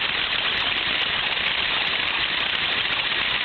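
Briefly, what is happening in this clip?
Radio-controlled car driving.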